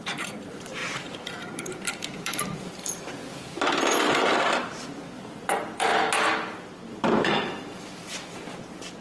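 Handling noise at a wood lathe: faint clicks as a threaded piece is unscrewed from the spindle fixture, then three louder bouts of hard objects knocking and scraping, about four, six and seven seconds in.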